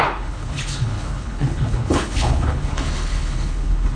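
A wooden hotel room door being handled and pulled shut, with a sharp knock just after the start and softer clicks and rubbing later, over a steady low hum.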